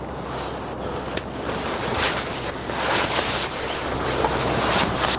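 Rustling of a puffy jacket and backpack in several bursts as a hiker takes the pack off and sets it down in the snow, with one brief click about a second in.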